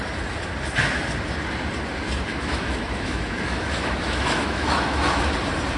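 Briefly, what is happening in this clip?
Freight train's tank cars and covered hoppers rolling past: a steady rumble of steel wheels on the rail with a fast clickety-clack, and a couple of brief high squeals from the wheels.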